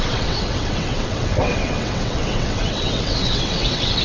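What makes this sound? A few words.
llama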